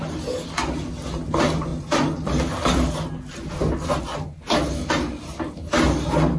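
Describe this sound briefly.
Wooden spatula stirring chopped greens in a large aluminium pot.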